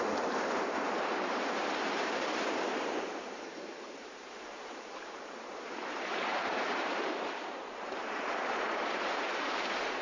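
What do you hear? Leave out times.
Ocean surf: waves washing in and receding.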